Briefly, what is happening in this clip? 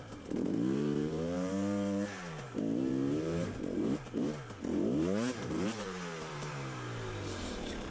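Dirt bike engine revved in repeated throttle bursts, its pitch rising and falling again and again as the bike is worked over rocks on a stalled climb.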